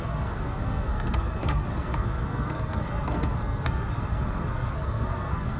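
Car running and rolling along a muddy dirt road, heard from inside the cabin as a steady low rumble, with a few light clicks.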